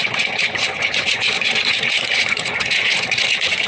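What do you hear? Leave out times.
Curry boiling hard in a large kadai, a steady dense crackle of rapidly bursting bubbles.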